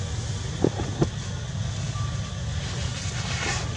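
Steady low outdoor rumble with two sharp clicks about a third of a second apart, about a second in.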